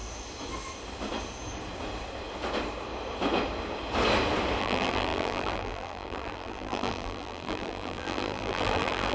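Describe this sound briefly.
Train running on jointed track, heard from inside the carriage: a steady rumble with rail-joint clicks.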